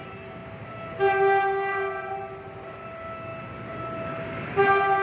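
Train horn of an approaching diesel locomotive sounding long blasts at a level crossing, one starting about a second in and another near the end. Between the blasts a rising rumble of the oncoming train is heard.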